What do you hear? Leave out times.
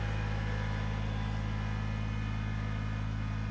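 Compact tractor's engine running at a steady speed while it drives.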